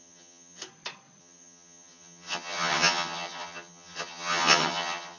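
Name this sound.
pull-start generator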